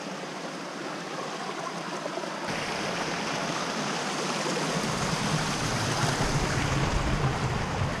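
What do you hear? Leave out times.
Creek water rushing steadily over rocks.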